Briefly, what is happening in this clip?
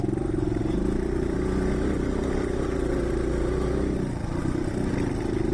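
Single-cylinder dual-sport motorcycle engine running steadily as the bike is ridden.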